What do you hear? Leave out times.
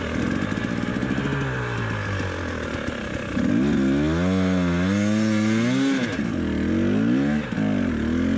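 Carbureted two-stroke engine of a 2018 KTM 300XC dirt bike, breathing through a stock pipe and FMF Turbine Core 2.1 silencer, revving up and down as the throttle is worked.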